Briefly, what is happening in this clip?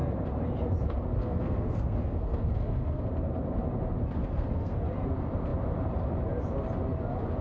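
Coach bus cruising on a highway, heard from the driver's cab: steady engine drone and road rumble.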